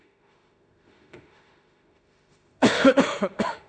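A person coughing: a quick run of about three loud coughs near the end.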